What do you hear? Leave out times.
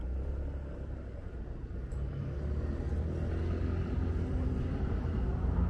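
Road traffic: a low, noisy rumble of passing motor vehicles that grows steadily louder.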